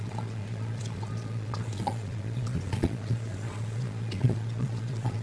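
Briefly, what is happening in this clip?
English bulldog gnawing on a bone: irregular clicks and crunches of teeth on the bone.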